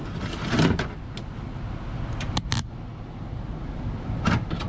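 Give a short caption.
2005 Mazda MPV power window regulator and motor knocking and rattling against the door's sheet metal as it is worked out through the inner door panel: irregular clanks and clicks over a steady low background hum.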